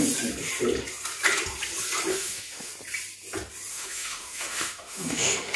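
Water from a kitchen tap splashing into the sink as something is washed by hand, with a few short knocks.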